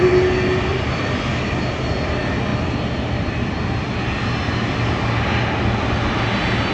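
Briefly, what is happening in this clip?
Airbus A330-200's twin turbofan engines at taxi power: a steady jet whine and roar with a high whistling tone that drifts slightly lower.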